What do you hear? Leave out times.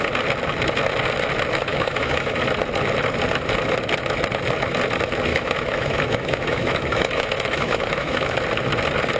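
Mini Sprint race car's engine running hard, heard from the onboard camera during a heat, a loud, steady, dense din that keeps going without a break.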